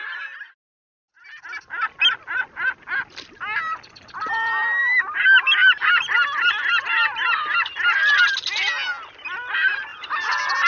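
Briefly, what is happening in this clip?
A flock of geese honking, many calls overlapping into a dense chorus.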